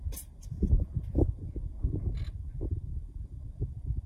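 Low rumble of wind on the microphone, with a few short rustles and clicks of stiff playing cards being rearranged in the hand.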